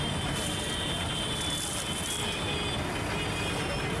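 Steady road traffic noise: the engines of passing vehicles running without a break.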